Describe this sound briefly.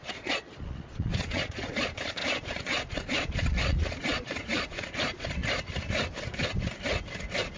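Hand saw cutting through a wooden branch.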